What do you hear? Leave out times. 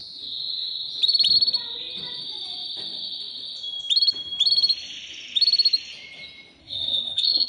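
Domestic canary singing.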